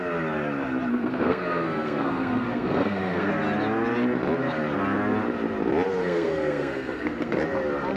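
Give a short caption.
Several vintage racing motorcycle engines revving up and down at once, their pitch rising and falling over and over in overlapping sweeps.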